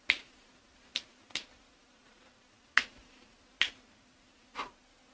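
Six short, sharp clicks at irregular intervals over near silence.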